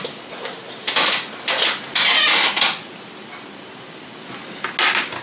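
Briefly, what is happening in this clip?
Rustling and scraping as a laptop power adapter's cable and plug are handled.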